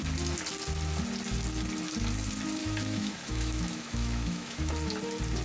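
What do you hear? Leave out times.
Hairtail fillets coated in dried yuba deep-frying in 180°C oil in a steel wok.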